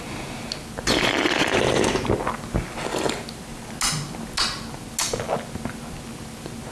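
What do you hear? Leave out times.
Tea being slurped from small tasting cups.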